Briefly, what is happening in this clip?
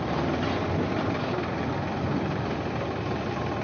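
Sonalika DI 745 III tractor's three-cylinder diesel engine running steadily at idle.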